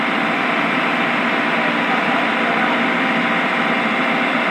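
Heavy diesel machinery running steadily: an engine drone under a loud, even hiss that does not change.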